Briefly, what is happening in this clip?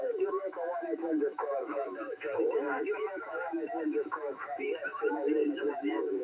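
A distant station's voice received in single sideband on a Xiegu G90 HF transceiver, heard through the radio's speaker as continuous talk that sounds thin and narrow, like a telephone.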